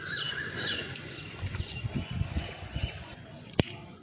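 Birds calling in short wavering calls over a steady hiss, with a few dull low thumps in the middle and a single sharp click near the end.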